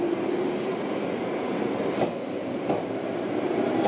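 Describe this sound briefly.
JR 211 series electric train pulling out and gathering speed: a rumbling run with a hum that rises in pitch.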